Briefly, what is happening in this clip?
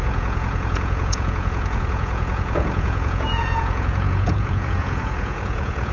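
Pickup truck engine idling steadily, a low, even rumble.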